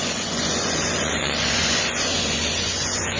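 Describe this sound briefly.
Pressure washer spraying water in a steady, loud hiss, with its motor humming low underneath.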